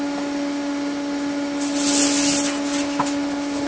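Steady electrical hum at a single low pitch with faint overtones, with a brief hissy rustle about two seconds in.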